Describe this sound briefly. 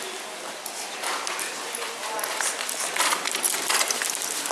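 Hoofbeats of a horse.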